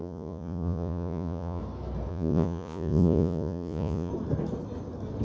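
Cabin sound of a 2017 Hyundai New Super Aerocity high-floor city bus moving off: low engine drone and body rattle, with a couple of louder knocks about two and a half and three seconds in.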